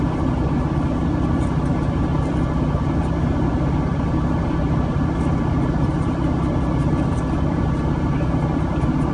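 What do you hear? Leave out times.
Semi-truck's diesel engine idling steadily, an even low hum heard inside the cab.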